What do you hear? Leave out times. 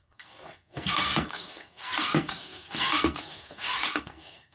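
Long white twisting balloon being inflated with a hand pump.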